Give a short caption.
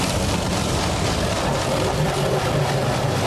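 Automatic car wash machinery running, heard from inside the car: a steady, loud low hum with a hiss of water spraying over the car.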